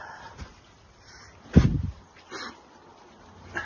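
A dog giving a few short barks, the loudest about two seconds in.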